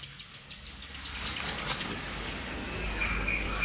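Forest insects chirping in rapid, repeated trills, fading up steadily from faint to moderate.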